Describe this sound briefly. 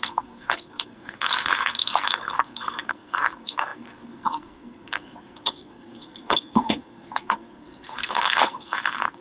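Compressed baking soda pucks crushed and crumbled by hand.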